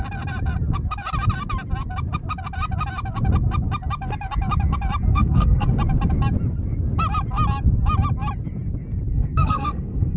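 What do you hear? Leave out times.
A flock of geese calling overhead.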